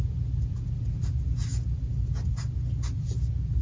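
Fine-point wet-erase marker (Vis-à-Vis) drawing on paper, a series of short strokes as a line and label are drawn, over a steady low hum.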